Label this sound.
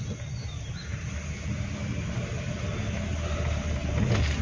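car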